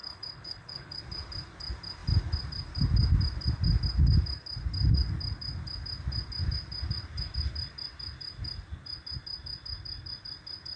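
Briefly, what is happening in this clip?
Crickets chirping steadily in a high, even pulse.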